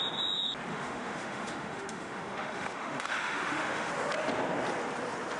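Ice hockey practice on the ice: skate blades scraping and carving, with sharp clacks of sticks and puck, and a brief high steady tone like a whistle blast just after the start. Players' voices call out faintly over the skating.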